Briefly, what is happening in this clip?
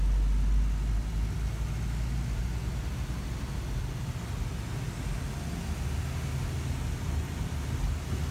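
Inside a vehicle's cabin while driving in heavy rain: a steady low engine and road rumble under an even hiss of rain and wet tyres.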